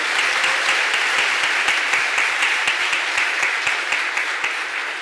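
Audience applauding, dense clapping that fades out near the end.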